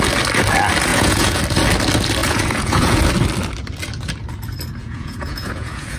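Thin clear plastic bag crinkling as it is pulled off a nylon tool pouch, for about three and a half seconds with a few sharper crackles, then dying down to quiet handling of the fabric.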